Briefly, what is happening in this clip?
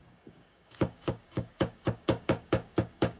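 Large kitchen knife chopping vegetables on a wooden cutting board.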